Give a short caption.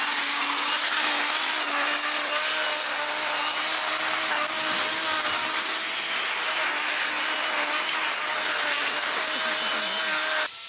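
Ryobi 40V cordless string trimmer running steadily with a held motor whine, its line cutting grass and weeds.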